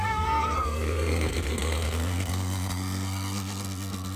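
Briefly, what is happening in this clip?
Off-road dune buggy's engine revving up and down repeatedly as it drives through a shallow river, with water splashing and spraying around its wheels.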